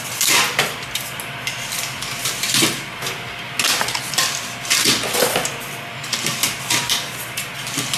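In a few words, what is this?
drink cans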